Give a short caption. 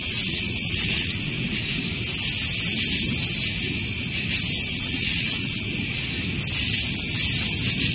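Night insect calling in a rhythmic, high-pitched buzz.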